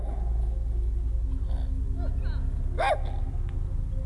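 Farmyard poultry calling: two short calls, one at the start and one about three seconds in, with a few fainter sounds between, over a low steady hum.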